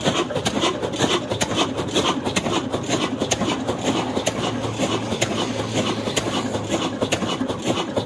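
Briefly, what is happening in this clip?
Old 20 hp stationary diesel engine running steadily, with an even, rapid mechanical clatter.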